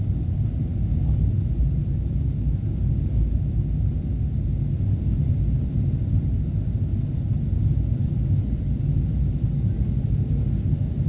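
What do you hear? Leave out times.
Steady low rumble of a Boeing 777-300ER's GE90-115B engines and the rushing air, heard inside the passenger cabin as the airliner climbs after takeoff.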